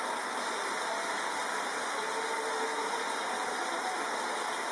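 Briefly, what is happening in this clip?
Large audience applauding steadily, heard through a television speaker.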